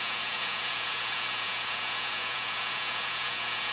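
Hot bonder's vacuum pump running, a steady hiss with a faint low hum under it, as it draws vacuum through the hoses for a vacuum-bagged composite repair.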